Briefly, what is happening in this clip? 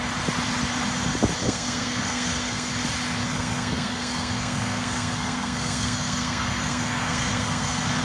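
Steady hiss of a fire hose spraying water and foam over a steady engine drone.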